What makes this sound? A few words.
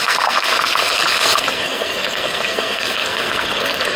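frying oil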